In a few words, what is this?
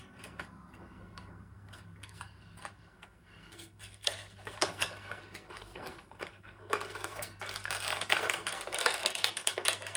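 plastic packaging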